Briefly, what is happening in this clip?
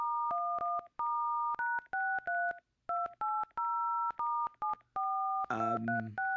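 iPhone phone-keypad DTMF tones: the two-note beeps of keyed digits, some short and some held, played in a quick run that makes a tune.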